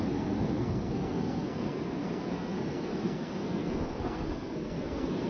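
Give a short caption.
Sea surf washing and breaking over a rocky shoreline, a steady rushing noise mixed with wind on the microphone.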